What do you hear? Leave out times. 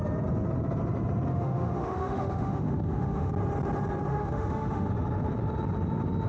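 Electric dirt bike's motor whine rising slowly in pitch as it gathers speed, over heavy wind rush and road noise.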